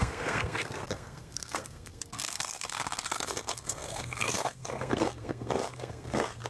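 Crispy batter of a Jollibee fried chicken drumstick crunching as it is bitten and chewed close to a clip-on microphone. There are many sharp crunches from about two seconds in, over a low steady hum.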